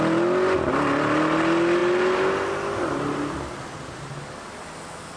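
Lamborghini Urus's twin-turbo V8 through a Fi Exhaust valvetronic catback, accelerating hard as the car drives away. The pitch climbs, dips briefly about half a second in at an upshift, climbs again, then drops off and fades as the car recedes.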